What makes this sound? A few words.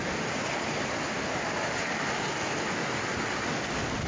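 rain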